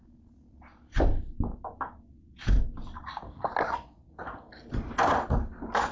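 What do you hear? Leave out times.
Irregular thumps and knocks.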